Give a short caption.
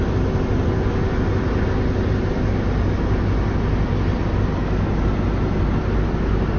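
Semi truck's diesel engine idling steadily, heard from inside the cab.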